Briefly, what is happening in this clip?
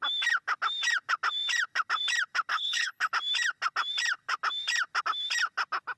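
Grey francolin (teetar) calling.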